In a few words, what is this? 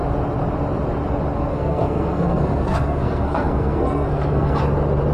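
hum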